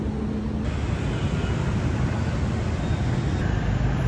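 City street traffic noise, a steady rumble of passing vehicles. A steady hum drops out abruptly about a second in, where the recording changes to another stretch of street.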